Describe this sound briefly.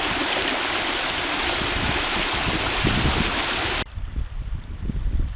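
River water rushing over stones, in three recordings joined by sudden cuts.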